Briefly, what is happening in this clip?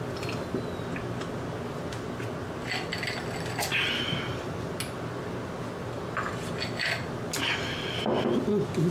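Close-up eating sounds of a person chewing and biting crispy fried chicken.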